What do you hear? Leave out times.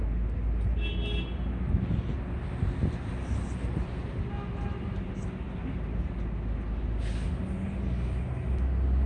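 Street traffic on a wet road, with tyres hissing through water.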